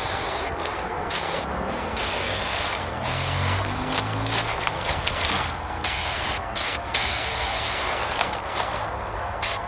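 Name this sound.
spray can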